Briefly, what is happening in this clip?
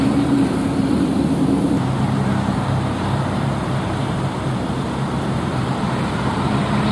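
Kubota diesel tractor running steadily while pulling a rotary mower through pasture grass.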